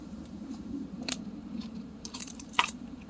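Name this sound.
footsteps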